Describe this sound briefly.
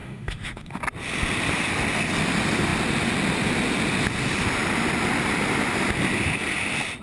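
Steady rush of airflow in a sailplane in flight.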